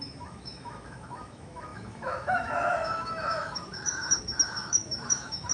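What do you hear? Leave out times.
Birds calling from trees: long runs of rapid, high, thin notes over a steady series of lower chirps.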